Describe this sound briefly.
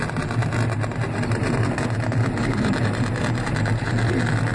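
Stepper motors of a CoreXY sand-drawing CNC machine running steadily as they drive the drawing head through the sand.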